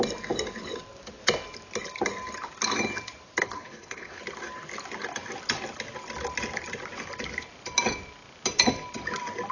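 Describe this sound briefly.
Metal spoon clinking and scraping against a ceramic bowl as tomato paste is stirred, while boiling water is poured in from a glass kettle, with repeated clinks throughout.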